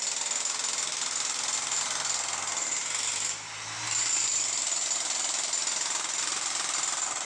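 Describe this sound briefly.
A heavy crane truck drives past with its engine running.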